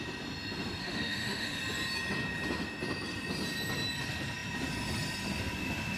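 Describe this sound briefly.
CSX freight train of flatcars loaded with steel coils rolling past, its wheels squealing in several steady high-pitched tones over a continuous rumble and clatter of the cars, as the train takes the curve where it turns from eastbound to northbound.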